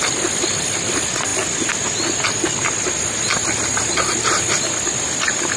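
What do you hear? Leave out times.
Close-up mukbang chewing: wet smacking and mouth clicks as pork and vegetables are eaten by hand, in many short irregular bursts. Under it runs a steady high-pitched insect drone.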